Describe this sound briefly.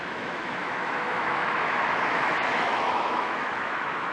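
Cat 374F hydraulic excavator working.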